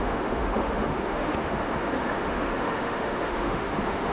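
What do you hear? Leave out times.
Steady rush of flowing river water.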